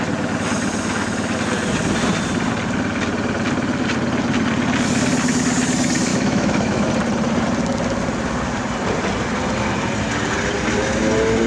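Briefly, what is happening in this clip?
ET2 DC electric multiple unit pulling away from a platform, its wheels rumbling over the rails and its traction drive whining, the whine climbing in pitch as the train gathers speed.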